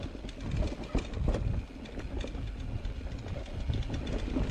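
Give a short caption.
Mountain bike being ridden over rough ground: continuous rattling and knocking of the bike over bumps and rocks, over a heavy low rumble.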